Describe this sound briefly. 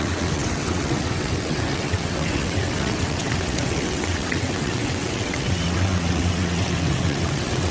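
Steady hiss and splash of water-park fountains and spray jets falling into a shallow pool, with faint voices of people mixed in.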